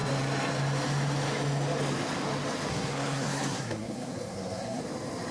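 A steady low mechanical hum over a constant wash of outdoor noise; the hum cuts off suddenly about four seconds in.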